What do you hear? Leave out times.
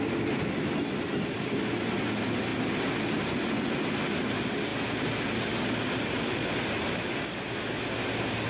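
Electric commuter trains (KRL Commuter Line EMUs) rolling slowly along the station tracks, the steady run of wheels on rail mixed with the hiss of heavy rain.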